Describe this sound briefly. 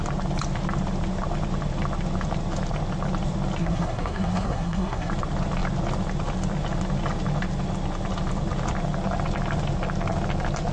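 Salmon pieces cooking in shallow liquid in a stainless steel pot: a steady simmering bubble with many small scattered pops, over a steady low hum.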